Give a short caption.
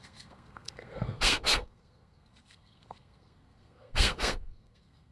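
A person blowing short puffs of air.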